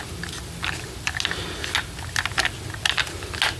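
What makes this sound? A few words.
screwdriver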